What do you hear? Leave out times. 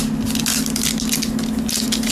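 Plastic wrapper of a Panini Prizm basketball card cello pack crinkling and tearing as it is ripped open by hand.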